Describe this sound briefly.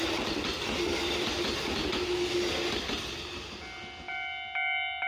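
A two-car Kotoden 1080-series electric train passes over a level crossing, its wheels clacking over the rail joints, while the crossing alarm sounds a steady tone.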